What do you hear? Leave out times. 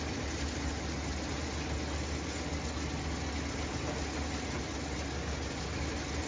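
Malkit self-propelled combine harvester running steadily under load while cutting and threshing maize: loud, constant machine noise with occasional faint clicks.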